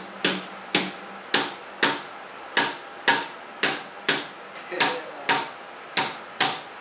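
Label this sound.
hammer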